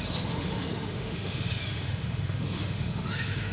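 Baby monkey giving short, high-pitched squealing cries, two near the start and another near the end, over a steady low hum.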